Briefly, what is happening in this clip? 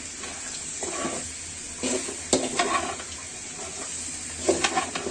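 A metal spatula scrapes and clatters against a metal pan as chicken curry is stirred and fried in its spice paste, with a steady sizzle underneath.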